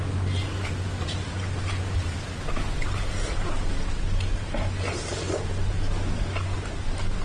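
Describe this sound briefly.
Eating rice and curry by hand: fingers squishing and mixing rice on a plate, with chewing and mouth sounds, broken by a few short clicks and scrapes. A steady low hum runs underneath.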